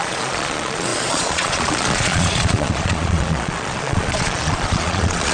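Wind buffeting the microphone, heavier from about one and a half seconds in, over water splashing as a hooked sturgeon thrashes at the surface beside the boat.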